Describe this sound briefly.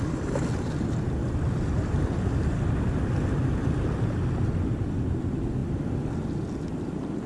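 Sea surf washing on the beach, with wind on the microphone.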